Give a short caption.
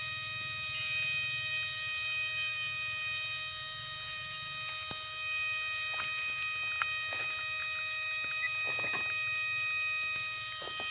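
Battery-powered electric rat shocker (an inverter rig on a car battery) giving a steady high whine over a low hum, with a few faint clicks.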